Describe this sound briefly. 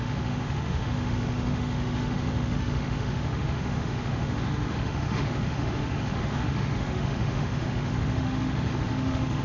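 Heavy diesel engines of an off-road dump truck and an excavator running steadily with a low rumble.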